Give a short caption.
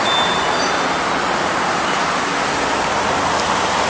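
Fuel pump dispensing petrol into a Bajaj Pulsar motorcycle's tank: a steady rushing hiss.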